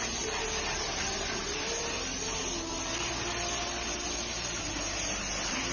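Steady, high hiss of a gas stove burner turned up high under a pan that is flaring with flames, as mixed vegetables sizzle in it and are stirred with a ladle.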